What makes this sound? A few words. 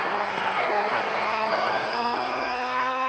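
model aircraft motor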